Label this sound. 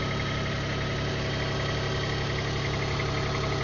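tractor engine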